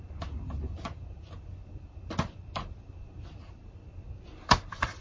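DVD cases being handled: a few faint clicks and light knocks of plastic, the strongest just under five seconds in.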